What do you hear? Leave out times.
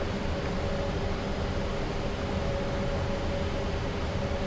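Steady rushing noise inside an Airbus A320 cockpit with the engines idling on the ground, with a low rumble and two faint steady hums.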